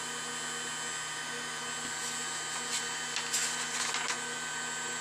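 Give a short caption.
Mini handheld hot air gun running near its top temperature: a steady fan whirr and hiss with a few faint whining tones.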